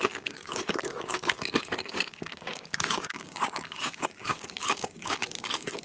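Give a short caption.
Close-miked crunching and chewing of a battered, deep-fried Korean cheese hot dog coated in tteokbokki sauce.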